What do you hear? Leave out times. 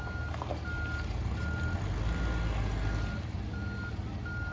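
Propane-fuelled Toyota forklift engine running as it moves a hitched travel trailer.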